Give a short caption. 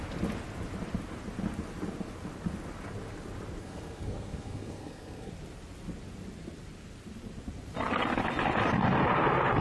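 Thunder: a low rolling rumble dies away.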